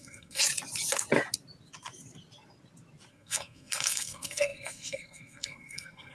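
Trading cards being handled: a few short rustles and scrapes of card stock, the strongest about a second in and again about three and a half seconds in.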